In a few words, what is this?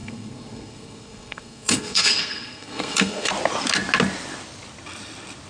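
rifle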